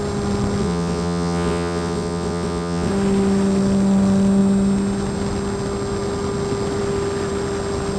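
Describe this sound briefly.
Small RC biplane's motor and propeller running in flight, heard from a camera mounted on the plane: a steady hum with a thin high whine above it, swelling a little in loudness a few times as the throttle changes.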